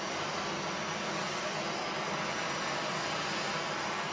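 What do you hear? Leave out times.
Electric heat gun blowing steadily, heating the connector's solder joints on an ECU circuit board until the connector can be pried off.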